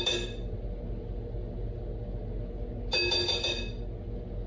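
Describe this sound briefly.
A kitchen utensil clinking against a glass mixing bowl in four quick bursts of taps, each tap ringing briefly in the glass.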